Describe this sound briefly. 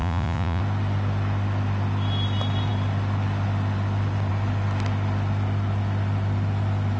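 Hot air rework station handpiece blowing steadily over a laptop motherboard: an even rush of air over a low, steady hum, heating the solder to remove capacitors from the CPU core voltage regulator section.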